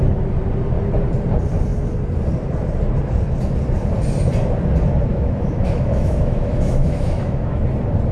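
Interior running noise of an MTR CNR Changchun EMU (C-train) motor car with IGBT-VVVF traction: a steady heavy rumble of wheels on rail with a faint humming tone. Several brief high squeals and hisses about halfway through.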